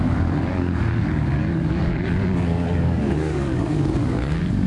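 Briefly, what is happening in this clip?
Several motocross engines, sidecarcross outfits and solo off-road bikes, running together on a dirt track, their revs rising and falling as they accelerate and back off.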